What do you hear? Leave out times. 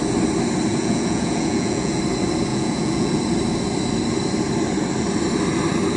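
A machine running steadily: an even, unbroken drone with faint high whines above it, unchanging throughout.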